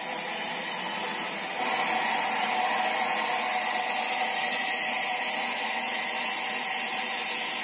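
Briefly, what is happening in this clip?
Sawmill's powered saw running steadily as it cuts wood, a loud, even high-pitched hiss with a steady machine hum beneath.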